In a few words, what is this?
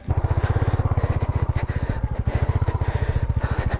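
motorcycle engine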